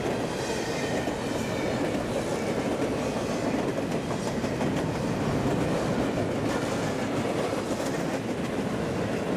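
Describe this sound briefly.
Double-stack intermodal freight train passing at speed: steady rumble and clatter of the well cars' wheels on the rails.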